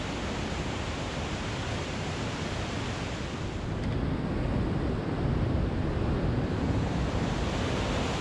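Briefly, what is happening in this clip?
Steady rush of whitewater from a mountain creek cascading through a rocky gorge.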